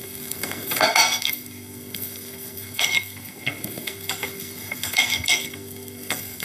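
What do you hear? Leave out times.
Kitchen knife cutting Quorn vegetarian chicken slices on a plate, the blade clicking and scraping against the plate now and then, about eight sharp clicks spread irregularly through the cutting.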